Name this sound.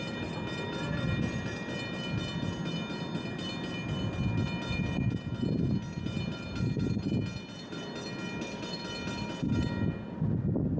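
train horn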